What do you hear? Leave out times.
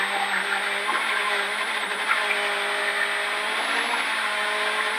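VW Golf Mk2 Group H rally car's four-cylinder engine pulling hard at high revs inside the cabin on a gravel stage. The pitch holds fairly steady.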